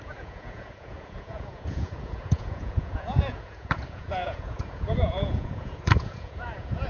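Football being kicked: a few sharp thuds some seconds apart, among shouts from players across the pitch and low wind rumble on the microphone.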